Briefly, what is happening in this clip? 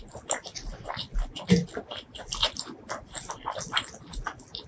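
Close-miked, wet chewing, biting and lip-smacking of a person eating spicy duck curry and rice by hand, with the squish of fingers mixing rice into the curry. The sounds come as many irregular short smacks and clicks.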